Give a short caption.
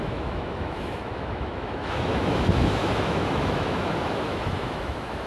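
Ocean surf breaking on a beach in a continuous wash of foam.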